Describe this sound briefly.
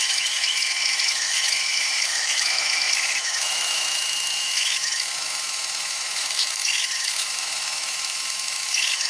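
Flashforge 3D printer at work: its stepper motors whine in short tones that step up and down in pitch as the print head moves.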